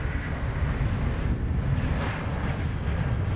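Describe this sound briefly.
Airbus A330 twin turbofan engines at take-off thrust during the take-off roll.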